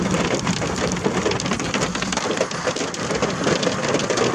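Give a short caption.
Heavy rain falling steadily during a thunderstorm, a dense patter of drops striking close by.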